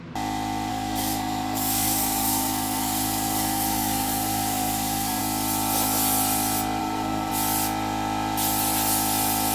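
Compressed air hissing from a blow-gun nozzle on an air hose, blowing sanding dust off a scuffed truck cap. The blast eases off briefly about half a second in and twice more near the end, over a steady hum.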